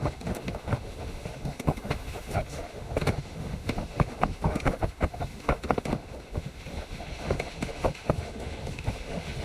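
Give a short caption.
Bicycle rolling over a bumpy dirt road, its wire-mesh front basket rattling with frequent irregular clicks and knocks over a low rumble.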